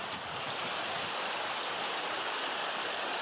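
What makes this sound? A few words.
stream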